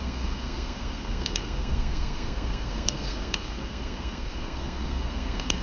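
Computer mouse button clicking: a handful of sharp clicks, some in quick pairs, over a low steady hum.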